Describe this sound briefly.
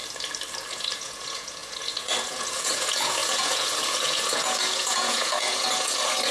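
Sliced onions sizzling in hot ghee and groundnut oil with whole spices in a pressure cooker.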